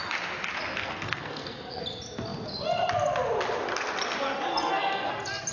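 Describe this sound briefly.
Pickup basketball in an echoing gym: the ball bouncing on the hardwood floor, sneakers squeaking in short high chirps, and players shouting to each other.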